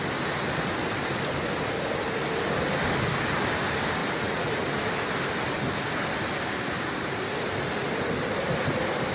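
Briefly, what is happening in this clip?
Storm-force wind and driving rain.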